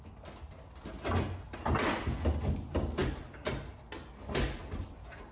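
Irregular metal knocks and scraping as the fuel tank of a Mk1 VW Golf GTI is pushed and pulled against its brackets under the car while it is worked free. The loudest knock comes about two seconds in, with another strong one near the end.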